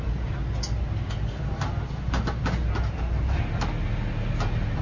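Steady low rumble of street traffic, with a series of sharp clinks and knocks as melamine bowls and utensils are handled on a steel counter.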